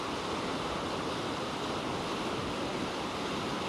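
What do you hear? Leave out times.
River rapids rushing over rocks: a steady, loud rush of whitewater.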